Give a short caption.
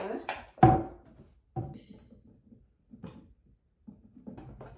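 Knocks, scrapes and rustling as a white flat-pack cabinet is handled during assembly.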